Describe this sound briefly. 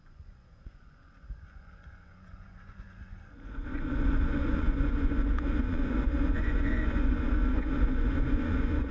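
Four-wheel-drive vehicle driving along a dirt bush track.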